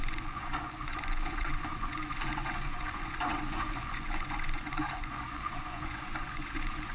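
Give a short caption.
A small sailing catamaran under way: steady wind rushing on the microphone mixed with water rushing along the hulls, broken by a few sharp knocks.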